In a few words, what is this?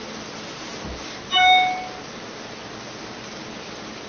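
ding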